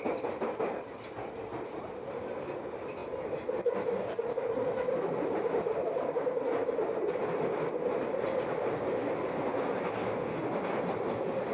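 London Underground Piccadilly line 1973 Stock train running through a tube tunnel, heard from inside the carriage: a loud, steady rumble of wheels on rail with a droning tone and occasional clicks from the track. It grows louder about three and a half seconds in.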